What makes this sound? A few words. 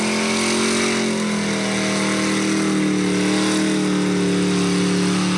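truck engine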